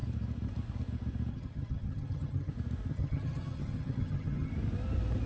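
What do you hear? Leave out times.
CFMOTO 450MT parallel-twin engine running under load as the motorcycle is ridden off-road carrying two people.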